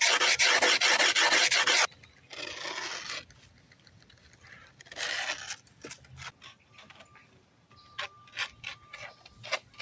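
Palms rubbing quickly back and forth over new sandpaper-like skateboard grip tape to press it onto the deck, a dense rasping that stops about two seconds in. After that come shorter scattered scrapes and light clicks as the grip is worked along the deck's edge.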